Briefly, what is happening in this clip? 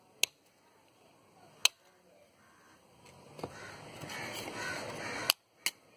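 Knife blade chopping into a hand-held piece of wood.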